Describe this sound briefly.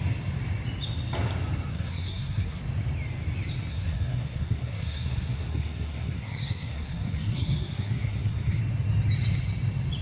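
Outdoor ambience.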